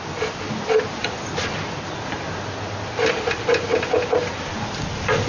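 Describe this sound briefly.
A wooden mallet striking a chisel, paring out the corners of a rebate in a timber window frame: sharp knocks at irregular intervals, some in quick runs of two or three.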